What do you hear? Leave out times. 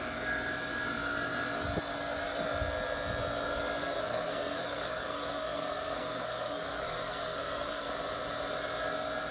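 Mokon Iceman heater/chiller running with its refrigeration compressor just started on top of the already-running supply pump.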